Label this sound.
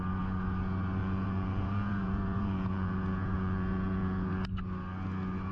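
snowmobile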